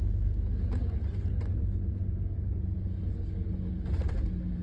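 Inside an Alexander Dennis Enviro400MMC double-decker bus under way: a steady low rumble of engine and road noise. A few short knocks or rattles come about half a second in, just under one and a half seconds in, and a little over three and a half seconds in.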